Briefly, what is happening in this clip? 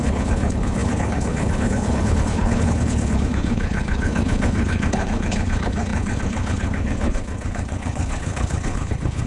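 Small compact farm tractor's engine idling steadily.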